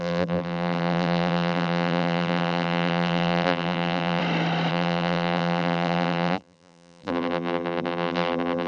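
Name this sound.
machine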